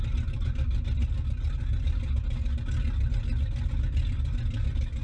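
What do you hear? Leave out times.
Motorboat running steadily at speed: a steady low engine rumble with the wake churning and splashing behind the stern.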